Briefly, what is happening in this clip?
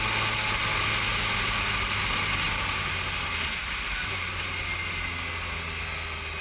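Formula 3 single-seater's engine running, heard onboard over rushing noise.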